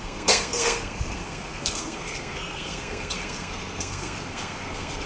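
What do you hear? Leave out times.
Kitchen clatter: a few short, sharp clinks and knocks of steel utensils and dishes.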